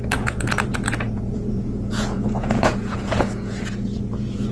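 Light metal-and-plastic clicking of a zipper pull on a nylon pistol case being handled: a quick run of small clicks in the first second, then a single sharper click near the middle and a few softer ones after it.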